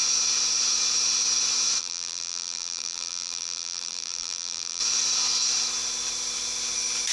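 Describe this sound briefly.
Small bench lathe running steadily, its motor and drive giving an even high whine.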